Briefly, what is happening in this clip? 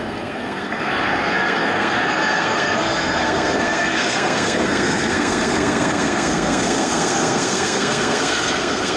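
Airbus A319-112's CFM56 turbofan engines on final approach as the jet flies past.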